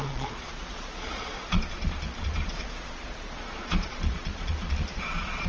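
Light clicks and taps from nail-art tools and a bead tray handled on a tabletop, with a few low knocks about two seconds apart.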